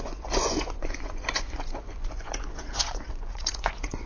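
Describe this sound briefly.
Close-miked chewing and biting of soft boiled dumplings dipped in vinegar, with many wet mouth clicks and smacks.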